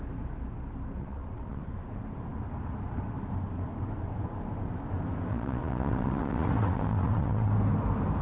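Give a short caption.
Urban background ambience: a steady hum and hiss with no clear single source.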